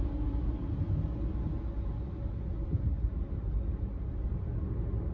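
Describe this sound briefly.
Steady low rumble of road and engine noise heard from inside a car's cabin while driving at speed on an expressway.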